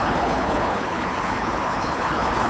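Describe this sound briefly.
Steady, loud machine noise that runs without pause, with no distinct strokes or changes in pitch.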